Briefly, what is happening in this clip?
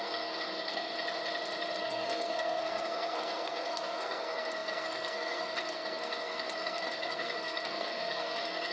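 Wheeler-Rex 6590 pipe threading machine, a gear-driven machine, running steadily: an even whine of several fixed tones with fine, fast clicking.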